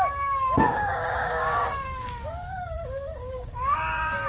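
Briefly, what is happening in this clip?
A young child crying and whimpering in a high, wavering voice.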